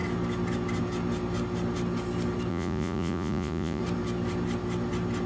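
Paintbrush loaded with acrylic craft paint stroking quickly over a plastic HO-scale locomotive shell: a faint, quick brushing scratch repeated several times a second, over a steady low hum.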